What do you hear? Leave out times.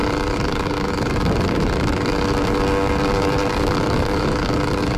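Yamaha F1ZR's two-stroke single-cylinder engine running under way at cruising speed, its pitch climbing slowly as the bike gathers speed.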